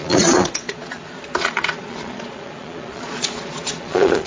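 Brittle old plastic pail cracking and scraping as pieces are pried off hardened concrete with channel-lock pliers, in three short bursts, the first the loudest, over a steady low hum.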